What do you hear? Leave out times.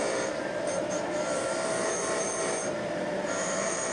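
Bench grinder running a brass wire wheel against an aluminum piston to clean carbon and crud from its ring grooves.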